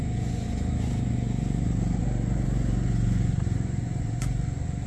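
A small engine running with a low hum, growing louder to a peak past the middle and then easing off, with a single sharp click about four and a half seconds in.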